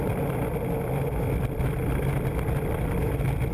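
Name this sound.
skateboard wheels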